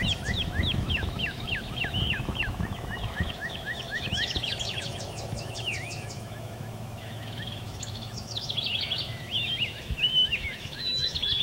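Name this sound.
birds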